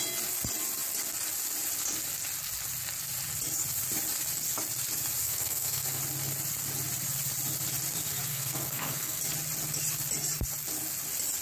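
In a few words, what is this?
frying onion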